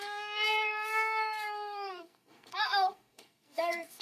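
A young boy's voice holding one long, steady note, a make-believe plane engine sound, which stops a little over two seconds in. A couple of short vocal sounds that swoop up and down in pitch follow near the end.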